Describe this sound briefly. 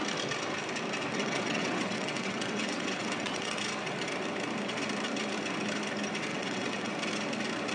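Monarch engine lathe in low gear taking a heavy roughing cut in 4140 steel with a carbide insert, 0.250 inch deep at 0.021 inch per revolution. The steady cutting noise of the tool shearing metal sits over a steady hum from the machine, with the chips breaking off as it goes.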